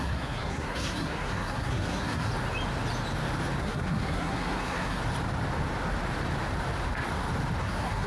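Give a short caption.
Steady road noise of a car being driven, heard from inside the cabin: a low engine and tyre rumble, with a few faint ticks now and then.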